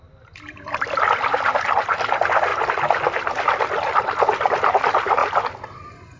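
A hand swishing and splashing in a tub of soapy water, churning it into foam. The splashing starts about half a second in and stops about five and a half seconds in.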